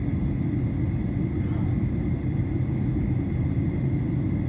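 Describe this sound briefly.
Steady cabin noise inside a Boeing 737-900ER in flight: a deep, even rumble of airflow and its CFM56 jet engines, with a thin steady whine above it.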